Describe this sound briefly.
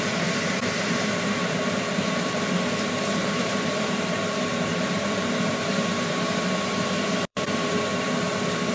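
Steady cabin hum inside a BKM 321 trolleybus, with a thin steady whine.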